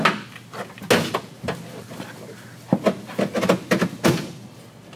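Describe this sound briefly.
Metal refrigerant tubing being pulled out of an old freezer's cabinet, knocking and rattling against the freezer's metal shelves and liner in irregular clusters of sharp knocks with short scraping stretches.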